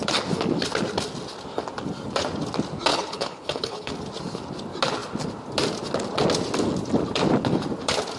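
Blows landing on a hanging heavy punching bag: sharp smacks in quick flurries of several a second, with short pauses between flurries.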